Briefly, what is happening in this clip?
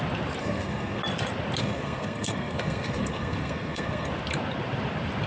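Close-up chewing of crisp food, with scattered small crunches and clicks.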